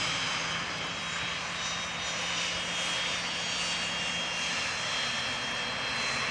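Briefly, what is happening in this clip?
Dassault Falcon 900EX business jet taxiing, its three Honeywell TFE731 turbofans running at low power with a steady hiss and a thin high whine.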